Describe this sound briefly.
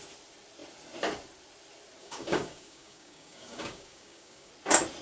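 A few separate short knocks and clatters with quiet between.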